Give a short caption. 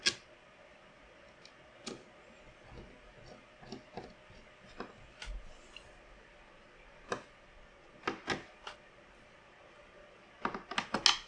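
Irregular small clicks and taps of computer parts and hardware being handled and fitted into a PC case during assembly.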